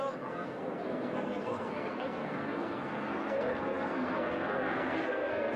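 A formation of vintage piston-engined propeller aircraft flying overhead, their engines droning together and growing louder as they pass.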